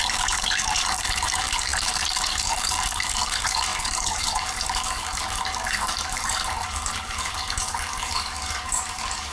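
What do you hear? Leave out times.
Tap water running in a steady stream into a sink, splashing onto a frying pan full of water.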